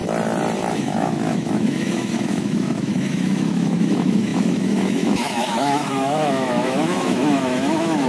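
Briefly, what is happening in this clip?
Small trail motorcycle engines revving hard on a steep dirt hill climb. The pitch rises and falls again and again as the throttle is worked, and at times more than one engine is heard at once.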